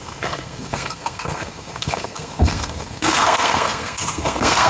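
Footsteps on gravel coming closer, faint at first and louder from about halfway through, then rustling and a few sharp clicks close to the microphone.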